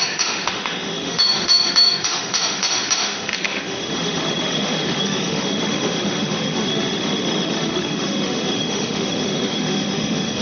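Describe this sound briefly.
Hand hammer striking hot steel on an anvil.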